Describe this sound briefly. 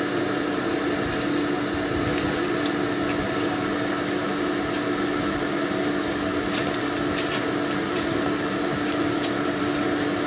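Steady mechanical hum with a low tone.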